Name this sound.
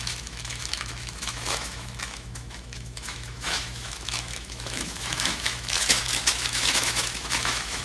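puppies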